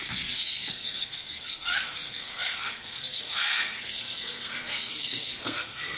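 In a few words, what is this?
parrot flock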